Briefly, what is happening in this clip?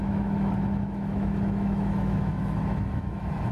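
Engine of a vintage Bucyrus-Erie 30-B pull shovel running steadily while the machine digs and dumps.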